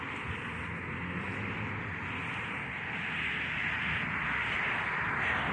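Road traffic: a steady noise of vehicles and their tyres on the road, growing gradually louder toward the end.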